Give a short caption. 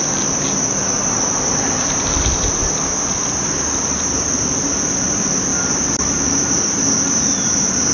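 Steady, high-pitched insect drone running throughout.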